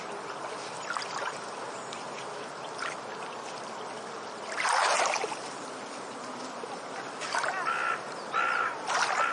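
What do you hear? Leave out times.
Beach ambience: a steady wash of water with small waves splashing on the shore.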